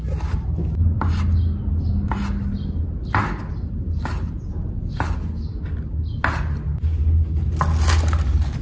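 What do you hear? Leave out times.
Chef's knife cutting on a bamboo cutting board: first slow, scattered strokes slicing through a sausage.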